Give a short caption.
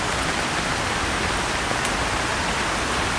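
Steady rain falling on a pond's surface, an even pattering hiss.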